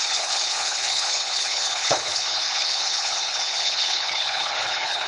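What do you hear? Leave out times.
Band sawmill blade ripping lengthwise through a log.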